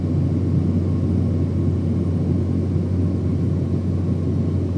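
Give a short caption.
Small high-wing propeller plane's engine and propeller heard from inside the cabin in flight: a loud, steady low drone with rushing air noise over it.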